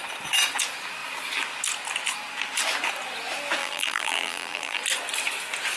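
Metal spoon and fork clinking and scraping against a ceramic plate while scooping up fried rice: a string of separate sharp clinks, the loudest a little under half a second in.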